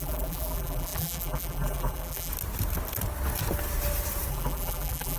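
Beehive cover being lifted off the hive box: a sharp knock about a second in, then a run of clicks and knocks a little later, over a faint steady hum.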